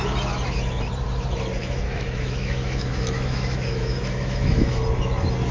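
Diesel engine of heavy earthmoving machinery running at a steady speed, with a single clunk near the end.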